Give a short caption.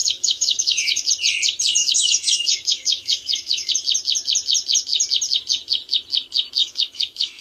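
Raptor nestlings calling from the nest.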